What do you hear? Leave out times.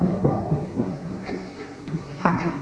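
Theatre audience laughing.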